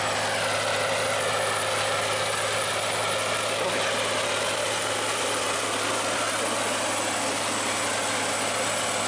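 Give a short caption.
Caterpillar Challenger MT865C rubber-tracked tractor pulling a TopDown 900 cultivator through stubble, its diesel engine working under load with a steady hum.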